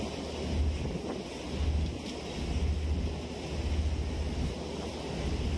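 Strong wind buffeting the microphone, a heavy low rumble that swells and fades in uneven gusts every second or so.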